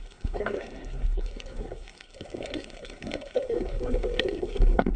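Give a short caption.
Underwater sound picked up by a diving camera: water rushing and gurgling around the camera housing as the diver swims, with many scattered short clicks and knocks.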